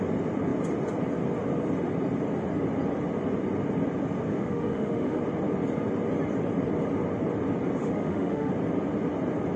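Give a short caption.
Steady jet-airliner cabin noise heard from a seat over the wing: the engines running and air rushing past the fuselage as an even rumble, with a faint steady hum on top.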